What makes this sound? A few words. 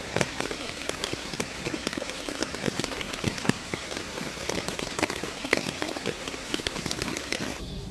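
rain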